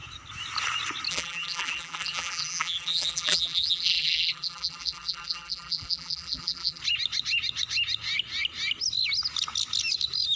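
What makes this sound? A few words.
bird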